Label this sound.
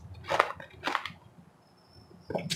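ice chewing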